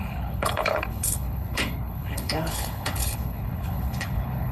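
Hammer blows on a wrench fitted to a tight 17 mm caliper bracket bolt, knocking it loose. A string of sharp metallic clanks, the loudest at the start and about one and a half seconds in.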